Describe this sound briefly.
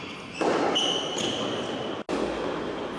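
Tennis rally in an indoor hall: repeated racquet strikes and ball bounces on a hard court, each echoing in the hall.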